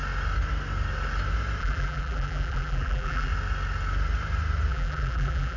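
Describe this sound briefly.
Wards Twin 20 garden tractor engine running steadily under load from the hydraulics of a rear-mounted Brantly backhoe as it digs, a low rumble with a steady high whine over it.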